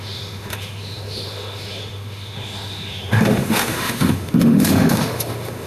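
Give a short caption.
Handling noise from a phone camera being moved against a wall and wooden furniture.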